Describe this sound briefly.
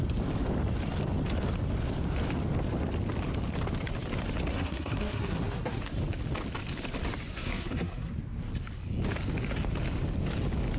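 Specialized Enduro Expert 29 mountain bike descending a dirt trail: tyres rolling over soil and leaf litter, with constant small rattles and knocks from the bike, under wind rushing on the microphone.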